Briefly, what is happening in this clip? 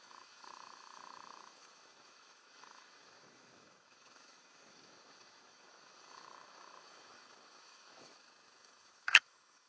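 Off-road motorcycle engine running at low revs on a trail, heard muffled through the camera housing, surging unevenly with the throttle.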